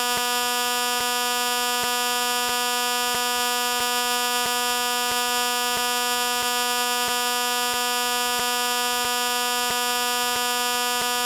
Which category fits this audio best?
Sound effects > Objects / House appliances